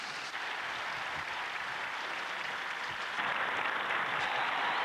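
Large crowd applauding, a dense steady clapping that grows louder about three and a half seconds in.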